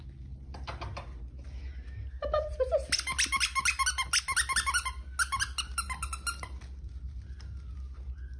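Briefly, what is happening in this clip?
Squeaker inside a plush dog toy squeezed over and over, in quick runs of high squeaks.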